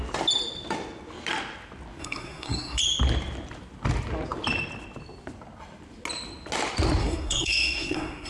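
Badminton play: a string of sharp hits at irregular intervals, from rackets striking the shuttlecock and feet landing on the court, mixed with short high squeaks of shoes on the hall floor.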